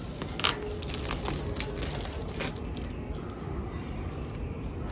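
Clear plastic protective layer being peeled off paint protection film on a motorcycle fuel tank, crinkling and crackling, with a few sharp crackles in the first three seconds.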